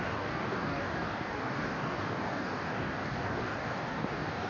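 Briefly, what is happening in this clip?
Turbulent brown floodwater rushing through a swollen river channel, a loud, steady rush of churning water.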